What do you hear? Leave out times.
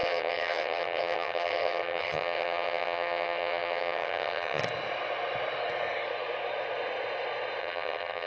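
Realistic TRC-433 CB radio receiving steady band static through its speaker, with the squelch open, as it is stepped up through the channels.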